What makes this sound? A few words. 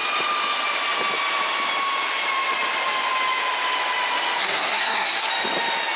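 gas turbine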